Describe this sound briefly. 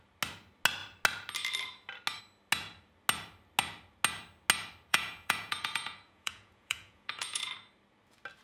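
Blacksmith's hammer striking red-hot angle iron on a steel anvil.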